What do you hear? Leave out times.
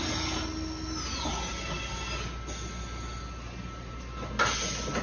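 CNC vertical machining center moving its axes at rapid traverse over a steady hum.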